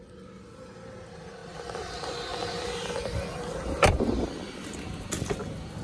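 A motor vehicle running nearby, growing steadily louder. A car door thuds shut about four seconds in, and the 2002 Cadillac Escalade's front door handle and latch clunk open at the end.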